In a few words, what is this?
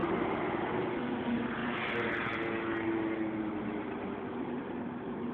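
bus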